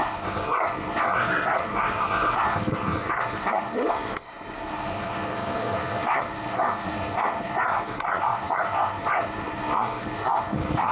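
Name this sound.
dog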